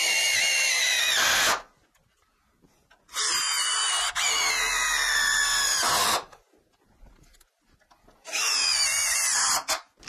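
Cordless drill driving screws: three separate runs of about two to three seconds each, the motor's whine falling in pitch during each run, with short pauses between. A sharp knock right at the end.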